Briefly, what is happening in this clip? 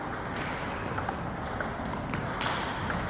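Table tennis rally: the ball clicking off the bats and the table in an irregular series of sharp ticks.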